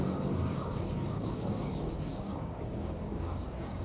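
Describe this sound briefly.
Felt-tip marker scratching across paper in quick repeated strokes as long hatching lines are drawn.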